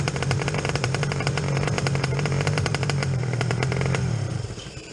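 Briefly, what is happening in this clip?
IAME X30 125cc two-stroke kart engine heard from onboard, its revs falling steadily as the kart slows off the track.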